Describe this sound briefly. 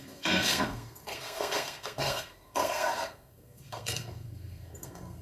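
A metal spoon scraping and knocking against a metal pan and a plate in a run of separate strokes, as cooked milk vermicelli is spooned out of the pan.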